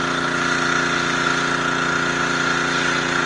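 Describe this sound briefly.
High-pressure washer running steadily, its water jet hissing against the stone base and step of a Soignies blue-stone monument.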